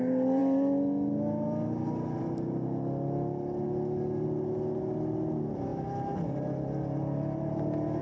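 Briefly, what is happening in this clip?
2017 Camaro ZL1's supercharged 6.2-litre V8 running hard at track speed.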